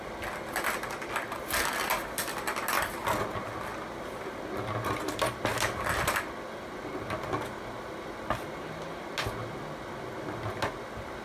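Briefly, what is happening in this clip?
A ball rattling and clicking around a clear plastic circular track toy as a kitten bats at it, in several bursts of quick clicks with quieter single taps between.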